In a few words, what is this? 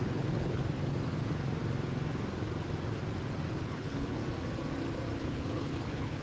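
vehicle engine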